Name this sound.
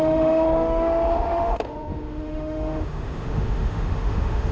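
car engine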